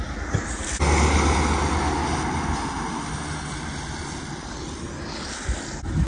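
A camper van's engine and tyres as it moves off: a low rumble with hiss that comes up suddenly about a second in and then fades steadily as it draws away.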